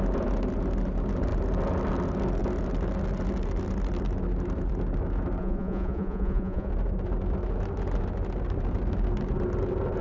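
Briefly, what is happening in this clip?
Falcon 9 rocket's first-stage engines firing during ascent: a loud, steady rumble with a deep low end.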